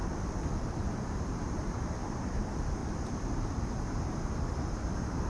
琵琶湖, Taitung - Lake night
The park at night, Duck calls, The distant sound of traffic and Sound of the waves, Zoom H6 M/S
Taitung City, Taitung County, Taiwan, 17 January 2014